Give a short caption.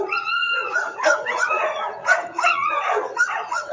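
Several dogs barking and yipping at once in a shelter kennel ward, a continuous overlapping chorus of barks and short high yelps at different pitches.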